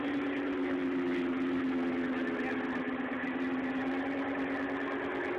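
Sports car engine idling steadily at a constant pitch, heard close to the exhaust.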